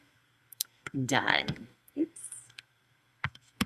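Keys clicking on a laptop keyboard as a short word is typed: three quick clicks a little before a second in, and three more near the end.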